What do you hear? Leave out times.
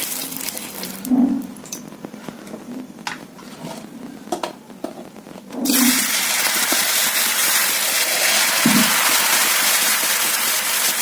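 Rice and chana dal batter sizzling as it fries on a hot griddle.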